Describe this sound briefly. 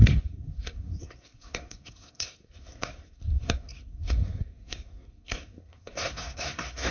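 Farrier's hoof work on a horse's hoof: a long run of scattered sharp clicks and snips from tools on the hoof, with a few dull knocks.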